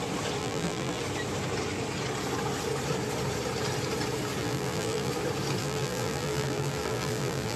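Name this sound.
tractor engine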